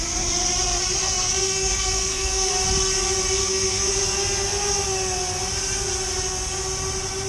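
Electric motors and propellers of a Fimi Manta tiltrotor model aircraft spinning up to lift off, then holding a steady pitched hum with a high hiss above it while it hovers. The pitch wavers a little as the motors correct for the wind.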